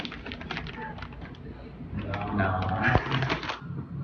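Rapid crinkling clicks of a chip bag being handled, followed by a short murmured voice in the middle.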